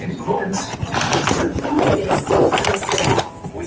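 Rummaging in a pencil case: plastic pens and markers clicking and rattling against each other in a quick run of small knocks, starting about a second in and stopping shortly before the end.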